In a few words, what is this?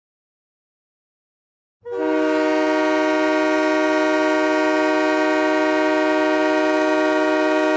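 goal horn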